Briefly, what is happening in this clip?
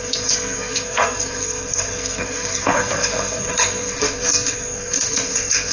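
A few scattered light clicks and taps, like small tools being handled on a work surface, over a faint steady hum.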